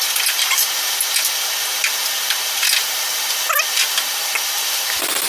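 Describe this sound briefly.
Belt grinder motor humming steadily.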